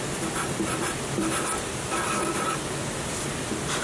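Felt-tip Sharpie marker writing on paper: a few faint, short scratchy strokes and one longer stroke as an axis line and letters are drawn.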